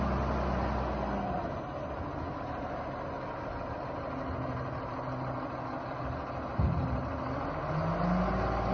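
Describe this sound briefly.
Caterpillar 966H wheel loader's diesel engine running, its speed rising and falling as the machine is driven and the bucket is worked.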